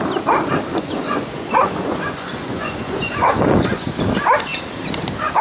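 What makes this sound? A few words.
dog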